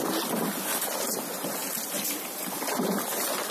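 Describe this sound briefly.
A wooden paddle working the water beside a small wooden boat, with a few sharp knocks against the hull, and a man's voice talking at times.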